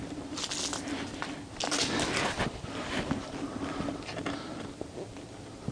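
Footsteps scuffing and crunching over gritty, littered ground, with clothing rustle, in a few short bursts. A faint steady hum runs underneath.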